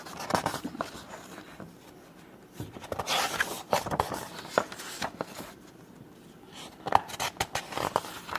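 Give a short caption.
Paper pages of a book rustling and being handled in several short bursts, with light clicks and scrapes.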